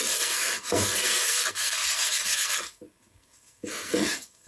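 Kitchen sponge scrubbing a greasy stone-coated frying pan: quick continuous rubbing strokes, with a single knock about a second in. The scrubbing stops about three seconds in, then a few short strokes follow near the end.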